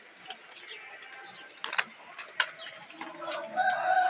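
A bird calling: one long, held, steady call that begins about three seconds in, over scattered light clicks and taps.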